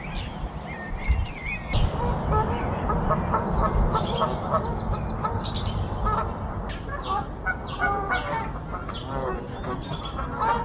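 A flock of geese honking, many short calls in quick succession starting about one and a half seconds in, over a low steady rumble.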